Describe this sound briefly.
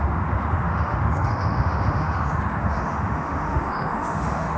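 Outdoor ambience.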